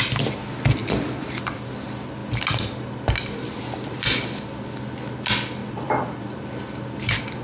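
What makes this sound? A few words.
rolling pin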